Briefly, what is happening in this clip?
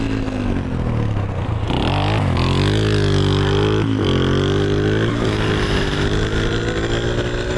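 Electric dirt bike motor whining, its pitch rising and falling with the throttle as the bike is ridden hard. A steady rush of noise runs under it.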